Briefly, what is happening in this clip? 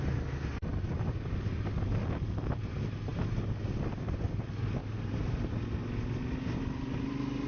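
Yamaha Ténéré 700's parallel-twin engine running at road speed, its revs rising and falling several times as the rider accelerates and eases off, over steady wind and road noise.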